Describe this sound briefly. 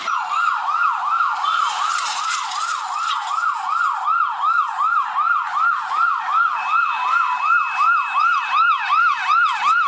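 Emergency vehicle siren on a fast yelp.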